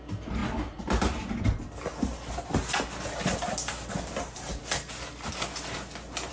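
Cardboard box flaps pulled open and the bubble wrap packed inside handled: irregular rustling, crinkling and light knocks.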